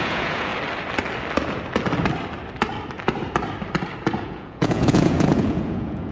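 Fireworks display: dense crackling and hiss, broken by many sharp bangs and pops, with a louder burst starting about five seconds in.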